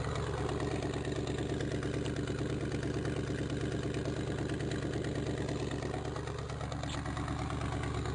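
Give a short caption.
A 305 small-block Chevrolet V8 idling, with a loud tr-tr-tr exhaust leak from a rusted-out crossover-pipe flange: one flange bolt has let go and the donut gasket leaks. The engine is heard with the hood open.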